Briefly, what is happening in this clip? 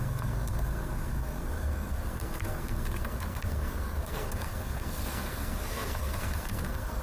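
Computer keyboard being typed on: scattered, irregular key clicks over a faint low hum.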